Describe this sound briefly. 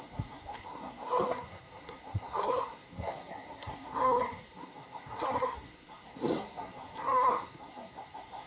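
Close-up eating sounds: a mouthful of rice and egg curry being chewed, with soft low clicks and thuds.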